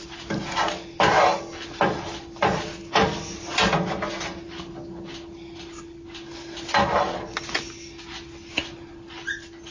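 Kitchen handling sounds: about half a dozen sharp knocks and clatters in the first four seconds and one more about seven seconds in. A steady low hum runs underneath.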